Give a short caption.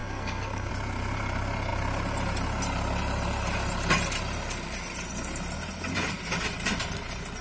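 John Deere 5093E tractor's diesel engine working under load as it pulls a seed drill across tilled ground, growing louder as the tractor approaches.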